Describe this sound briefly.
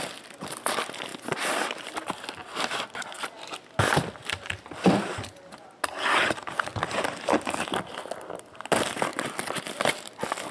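Plastic shrink wrap and gold foil pack wrappers of a sealed trading-card box crinkling and tearing. The box is slit open with a utility knife and its foil-wrapped packs are handled, giving a continuous crackly rustle with frequent sharp crackles.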